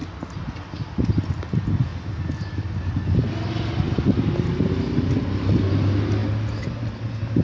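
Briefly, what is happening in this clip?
Footsteps of heavy boots on paving stones.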